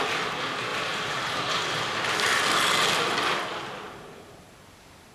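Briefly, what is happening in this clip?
Small electric model race cars whirring past on the track.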